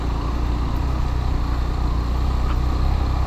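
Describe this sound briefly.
Motorcycle engine running steadily while the bike is ridden over a rough, unpaved stony track, with a few faint clicks now and then.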